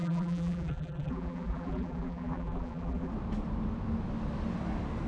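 Steady wind and road noise on a handlebar-mounted camera while riding a bicycle alongside traffic, with a steady engine hum that steps up in pitch about a second in.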